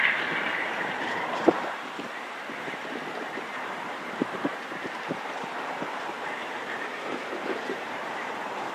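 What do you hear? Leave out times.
Amtrak passenger train rolling away along the track: a steady rumble of wheels on rail that swells slightly a couple of times, with a few isolated sharp clicks.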